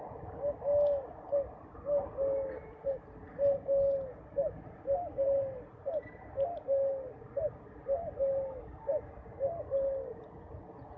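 Rock pigeon cooing: a steady run of low coos, each phrase a short note followed by a longer drawn-out one, repeated about every second and a half, starting about half a second in and stopping near the end.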